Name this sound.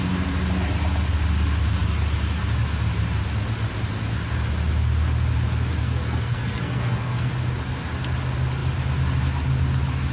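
car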